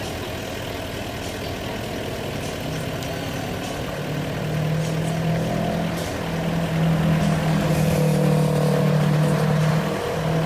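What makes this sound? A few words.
vehicle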